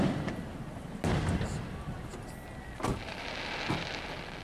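Aerial firework shells bursting: four bangs, the second the loudest and the last the smallest, each trailing off in an echo. A hiss follows the third bang.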